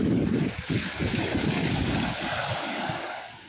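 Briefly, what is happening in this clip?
Small sea waves breaking and washing up a dark pebble beach.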